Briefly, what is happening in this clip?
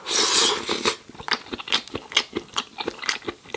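Close-miked mouth chewing a mouthful of plant-based chicken curry.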